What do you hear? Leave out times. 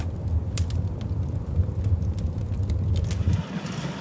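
Wood campfire crackling under a large cooking pot.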